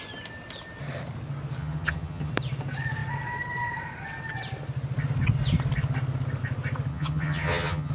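Village chickens: a rooster crowing once in the distance about midway, among clucks and short falling chirps of small birds, over a steady low hum that starts about half a second in.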